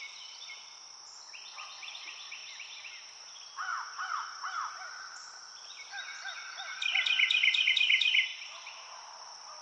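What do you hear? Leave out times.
Wild birds calling.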